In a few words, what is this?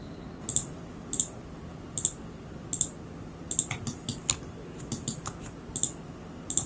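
computer mouse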